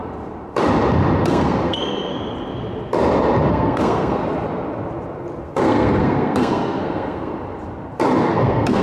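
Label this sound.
tennis racket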